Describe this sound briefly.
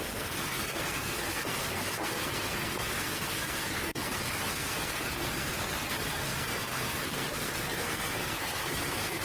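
Steady hiss of running water.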